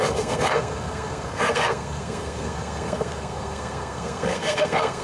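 Kitchen knife cutting limes on a plastic cutting board: three short bursts of cutting strokes, over a faint steady hum.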